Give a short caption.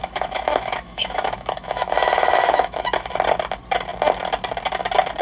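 Polterpod spirit box putting out choppy, sweeping radio static, a hiss that keeps breaking and changing.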